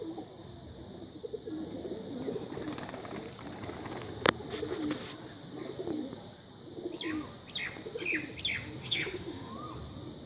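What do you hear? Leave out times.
Domestic pigeons cooing over and over in low, repeated calls.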